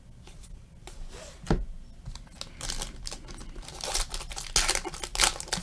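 Foil wrapper of a 2020 Topps Star Wars trading card hobby pack being crinkled and torn open, after a few faint clicks of cards being handled. The crackling starts about two and a half seconds in and is loudest near the end.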